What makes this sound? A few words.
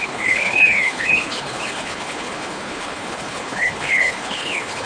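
bird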